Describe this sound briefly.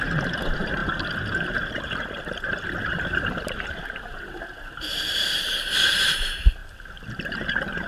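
Scuba diver breathing through a regulator underwater.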